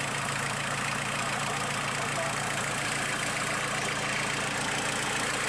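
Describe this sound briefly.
ISEKI 5470 tractor's diesel engine running steadily at idle.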